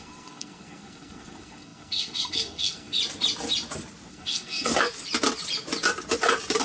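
A hand slapping the bottom of an upturned plastic cup to shake out the last of the mayonnaise cream. After a quiet start, light quick taps begin about two seconds in, about four a second, and turn into louder, sharper slaps for the last three seconds.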